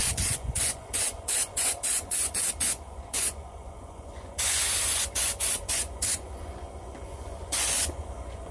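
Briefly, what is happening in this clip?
Iwata airbrush spraying in many short triggered spurts of hiss, several in quick succession.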